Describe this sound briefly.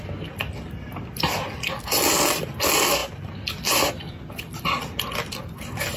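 A person slurping and chewing noodles in broth close to the microphone, in repeated short noisy bursts with quieter chewing between.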